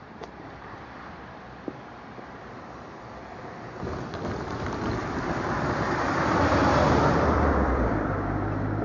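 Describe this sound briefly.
A car drives past.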